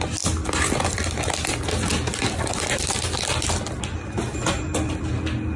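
Seal strip being torn off an iPhone box, with packaging crinkling in the hands: a quick run of crackles and rustles that dies down about three and a half seconds in.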